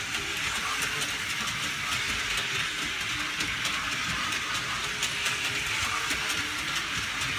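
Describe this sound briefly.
Lionel Classics electric race car set (1991 reissue of the 1912–16 design): tin-plate toy race cars running around metal slot-rail track, making a steady whirring rattle of small motors and wheels on the rails, with frequent small clicks throughout.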